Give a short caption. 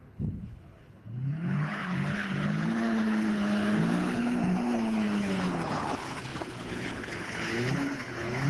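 Renault Clio rally car's engine revving hard and dropping back again and again, the pitch climbing with each burst of throttle and falling as the driver lifts off.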